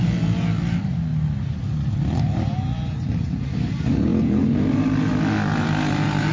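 Racing quad (ATV) engines running hard as two quads pass on a dirt track, one engine revving up with a rising pitch about four seconds in, when the sound gets louder.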